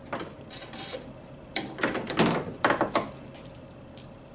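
Pliers clicking and scraping against plastic connector clips and fittings down beside a car radiator, in a handful of short, irregular scrapes and clicks, the loudest about two and three seconds in.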